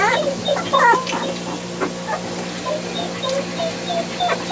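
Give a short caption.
Two-week-old pit bull puppies whimpering and squealing.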